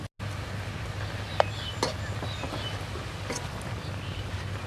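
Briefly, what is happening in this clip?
Eel and vegetables frying in a metal wok over a wood fire: a steady sizzling hiss.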